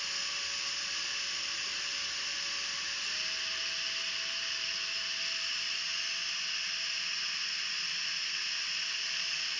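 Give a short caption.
Freewing 70mm electric ducted fan with an inrunner motor, whining at high speed over a steady rush of air, heard from a camera mounted on the model jet.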